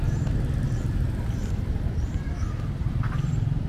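Roadside traffic: a steady low rumble of vehicles, swelling slightly near the end, with small birds giving short high chirps about twice a second.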